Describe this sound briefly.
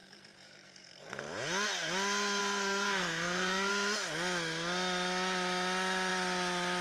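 Two-stroke chainsaw cutting into a beech trunk.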